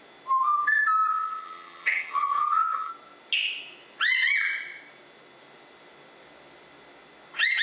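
Congo African grey parrot whistling: short phrases of stepped, rising notes, then a few sharp upswept whistles, a pause, and one more upswept call near the end.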